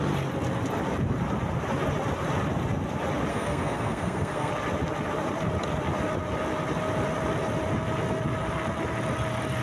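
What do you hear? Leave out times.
Motorcycle riding along a road: the engine runs at cruising speed under steady wind and road noise.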